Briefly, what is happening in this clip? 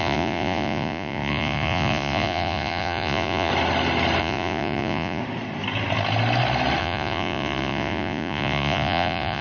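Diesel tractor engine revving hard under heavy load.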